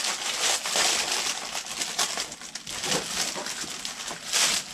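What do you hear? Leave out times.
Clear plastic wrapping crinkling in irregular bursts as it is handled and pulled off a stack of paper plans.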